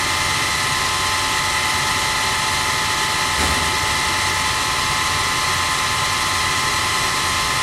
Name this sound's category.
Sound effects > Other mechanisms, engines, machines